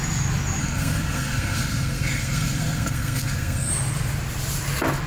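A steady low mechanical hum, with one sharp click about five seconds in.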